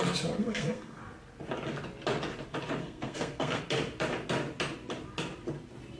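Two-stroke petrol mix pouring from a plastic fuel can into a Stihl KM56 Kombi engine's fuel tank, glugging and gurgling irregularly with small knocks of plastic.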